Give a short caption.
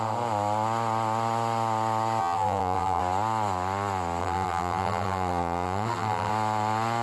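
Vintage 68cc Lombard two-stroke chainsaw at full throttle, cutting through a large log.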